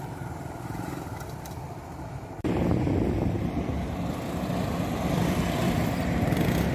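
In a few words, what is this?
motorcycle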